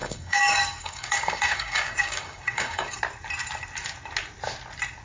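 A stainless steel food bowl clanking as a French bulldog eats fast from it. There is one loud ringing clang about half a second in, then a quick run of small clinks and knocks.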